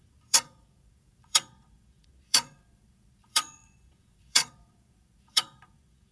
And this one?
Sound effects > Objects / House appliances
Wall clock tick from an old pendulum clock. The clock was made from scavenged parts by a Northumbrian miner and is known as a "wagadawa" (wag on the wall). Recorded using a Zoom H5 Studio and FEL Clippy XLR microphone.